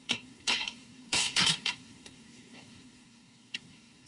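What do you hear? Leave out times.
Knife and cooking utensil clicking and knocking against a plate and a cast iron skillet as cheese is cut into cubes and ground turkey is stirred.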